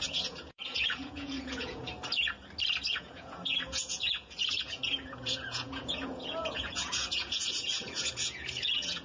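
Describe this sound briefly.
A flock of budgerigars chattering together without a break, a dense run of short chirps and squawks.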